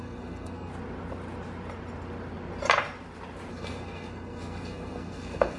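A kitchen knife set down on a bamboo cutting board with a short clatter about two and a half seconds in, and another light knock near the end, over a steady low hum.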